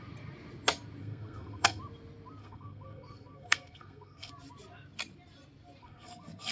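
A heavy knife chopping into the soft husk of a young coconut: about five sharp, separate cuts, a second or more apart.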